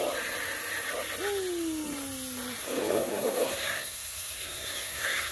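Water jet from a spray nozzle hissing and splashing onto plastic toy trucks, washing off the mud. A drawn-out falling tone sounds briefly about halfway through.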